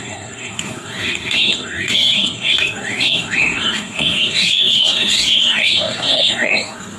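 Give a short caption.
A flock of birds calling around house crows feeding.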